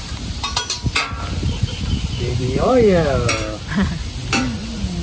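Sliced peppers sizzling on a hot teppanyaki griddle, with the chef's metal spatula clicking and scraping on the steel a few times. About three seconds in, a short pitched sound rises and then falls, louder than the sizzle.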